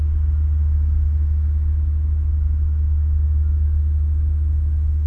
the heavy drone of a passenger ship 100m away is still very present, and mixes with traffic sounds from the nearby Severins-bridge. a radio is playing somewhere on the boat in front of me.
(Sony PCM D50, DPA4060)